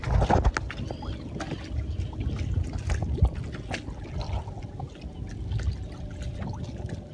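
Small waves lapping and trickling against a kayak's plastic hull, with scattered knocks and bumps of gear being handled; the loudest knock comes just under half a second in.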